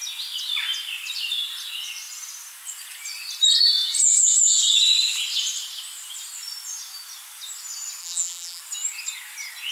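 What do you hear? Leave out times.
Several songbirds singing and chirping at once, overlapping trills and whistles.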